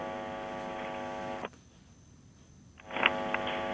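A faint, steady buzzing tone on a telephone line that stops abruptly after under two seconds; after a moment of silence the line opens with faint hiss and small clicks as a call connects.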